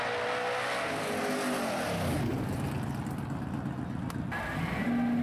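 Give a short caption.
Drag racing car engines revving hard.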